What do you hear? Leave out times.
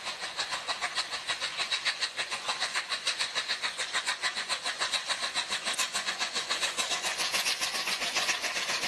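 Steam locomotive 34046 Braunton, a rebuilt Bulleid West Country class three-cylinder pacific, approaching and passing with a quick, even exhaust beat that grows steadily louder as it nears.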